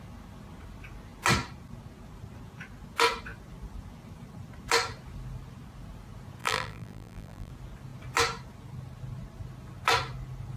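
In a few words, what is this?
metronome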